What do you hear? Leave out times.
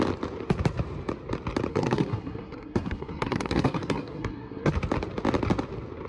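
Fireworks display: a dense, unbroken barrage of shell bursts and crackling.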